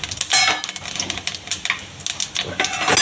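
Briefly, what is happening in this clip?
Sharp clicks and clinks of a steel serving bowl and whole spices (cloves and black peppercorns) going into hot mustard oil in a kadai.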